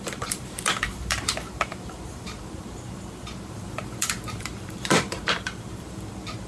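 Scattered small clicks and taps of makeup being handled: a palette and brushes picked up, knocked together and set down. A cluster of light clicks about half a second in, and one sharp click, the loudest, about four and a half seconds in.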